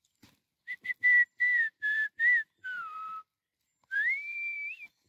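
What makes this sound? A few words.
whistling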